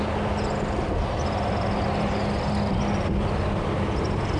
金崙村, Taimali Township - Birdsong
Birdsong, In embankment, The distant sound of embankment construction, Train traveling through
Zoom H2n MS +XY
5 September, ~18:00